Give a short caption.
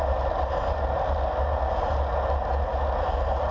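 Steady wind rush and road rumble on a handlebar-mounted action camera's microphone while a road bicycle rolls along at speed.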